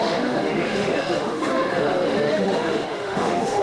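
Indistinct chatter of a crowd, many voices talking at once at a steady level.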